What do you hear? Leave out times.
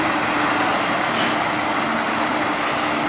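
Steady boat engine noise with a faint low hum, under wind rushing on the microphone.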